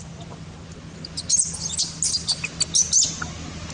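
A quick run of a dozen or so sharp, high-pitched chirps starting about a second in and stopping about two seconds later, over a steady low hum.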